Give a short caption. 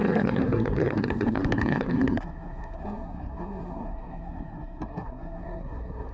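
Rally car engine heard from inside the cockpit at speed on a dirt stage, its pitch rising and falling repeatedly through gear changes and lifts.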